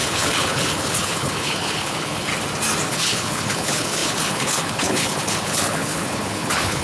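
Casters of a wheeled dolly rolling over a concrete floor as a stripped VW Beetle body shell is pushed along. A steady rolling rumble runs under a few sharp knocks and rattles from the loose sheet-metal body, the loudest a little past the middle.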